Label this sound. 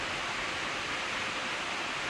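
waterfall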